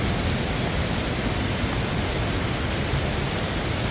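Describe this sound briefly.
Steady rushing noise of rain and running water.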